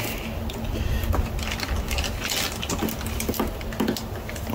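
Scattered light clicks and taps of hands gripping and turning a 12-inch car subwoofer, with faint rustling of its plastic wrap, over a steady low rumble.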